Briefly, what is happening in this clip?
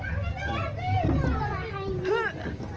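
Many children shouting and squealing at play, their high voices overlapping.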